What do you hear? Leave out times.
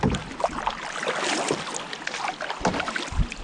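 Canoe being paddled: water splashing and dripping from the paddle, with irregular small clicks and a few heavier knocks against the canoe.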